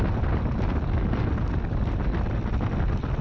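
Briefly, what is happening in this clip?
Steady wind noise on a handlebar-mounted camera's microphone as a track bicycle rides at speed, heaviest as a low rumble.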